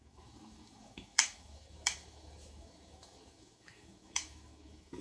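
Several sharp clicks as a hair straightener is handled, its plastic arms knocking and snapping together, the loudest about a second in.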